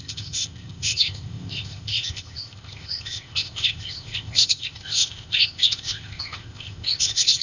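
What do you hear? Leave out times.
Caged budgerigars and cockatiels chirping and calling: a steady stream of quick, high chirps that overlap from several birds at once.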